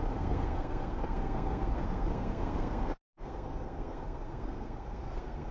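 Motorcycle running at steady highway speed, with engine and wind noise on the microphone. The sound cuts out completely for a moment about three seconds in, then carries on unchanged.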